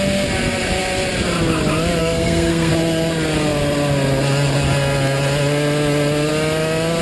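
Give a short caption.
Racing kart engine heard onboard, revving hard and rising and falling in pitch lap-style.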